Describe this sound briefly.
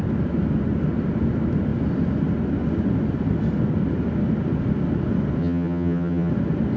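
Steady in-flight cabin noise of a Boeing 737-800: its CFM56-7B engines and the airflow over the fuselage make an even, unbroken low rumble with a faint steady hum.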